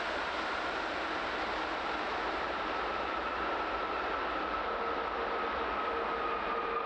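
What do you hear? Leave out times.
Jet airliner engines running loud, a dense roar with a whine that slides slowly down in pitch.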